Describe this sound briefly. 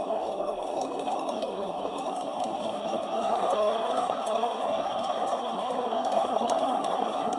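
Underwater ambience picked up by a submerged camera: a steady, muffled rush of water with faint scattered clicks and a low steady hum.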